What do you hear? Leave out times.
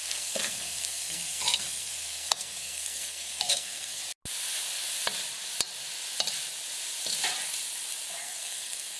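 Weaver ant eggs with tomato and herbs sizzling in a steel wok while a metal spatula stirs and scrapes, with many small clicks of the spatula on the pan.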